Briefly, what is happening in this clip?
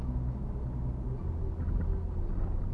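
Car driving, heard from inside the cabin: a steady low rumble of engine and road noise.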